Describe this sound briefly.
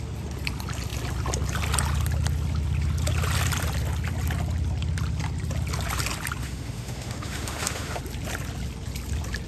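Small waves lapping and trickling against a rocky lakeshore.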